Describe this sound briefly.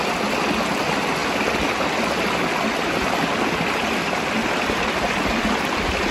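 Shallow mountain stream flowing over stones.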